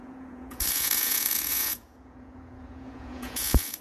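Wire-feed welder laying two short tack welds on a steel air tank: two bursts of arc crackle about a second long each, with a steady hum from the machine between them and a sharp knock during the second weld.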